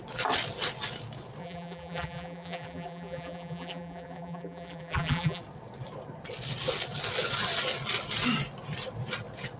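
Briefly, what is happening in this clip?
Shredded coleslaw vegetables rustling as they are tipped and pushed into a large plastic storage bag. Scattered light clicks run through it.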